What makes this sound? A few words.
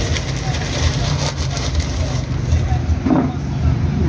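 vehicle engine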